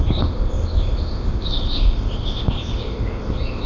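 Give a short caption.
Birds singing, many short high chirps overlapping throughout, over a low steady rumble.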